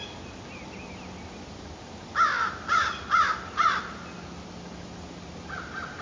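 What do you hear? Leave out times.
Crows cawing in short runs of quick harsh calls, some faint and some nearer.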